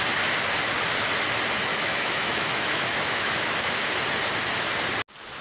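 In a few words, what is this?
rain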